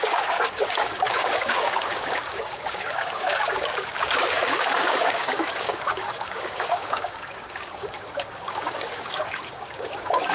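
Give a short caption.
Small waves lapping against the hull of a wooden rowing boat.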